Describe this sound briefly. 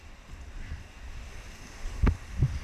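Rushing river water with wind buffeting the microphone on a whitewater kayak.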